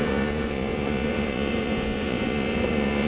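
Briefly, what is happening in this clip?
Airbus A319's turbofan engines at takeoff thrust, heard inside the cabin, as the jet finishes its takeoff roll and lifts off: a steady loud engine noise with several steady whining tones, growing slightly louder.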